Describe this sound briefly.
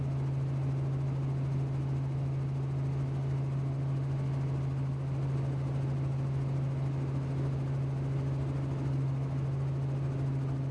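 Light helicopter's engine and rotors running, heard from inside the cockpit: a steady low drone with a constant hum under it, on a descending approach to land.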